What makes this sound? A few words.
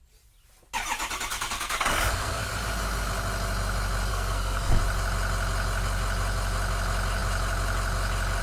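truck engine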